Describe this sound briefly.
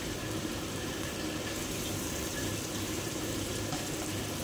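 Butterflied chicken in thick chilli-and-coconut spice paste sizzling steadily in a hot pan, with a couple of faint clicks from metal tongs.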